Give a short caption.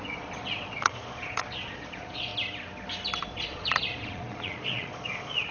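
Several songbirds singing, with rapid runs of high chirps and trills and now and then a lower warbling phrase.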